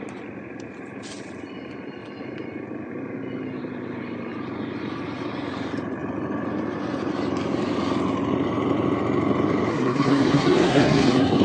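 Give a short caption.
RC scale crawler with an onboard engine sound unit, its simulated engine running as the truck drives.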